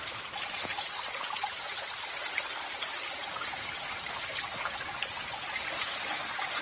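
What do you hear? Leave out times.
Water trickling and dripping over rocks from a seeping cliff overhang.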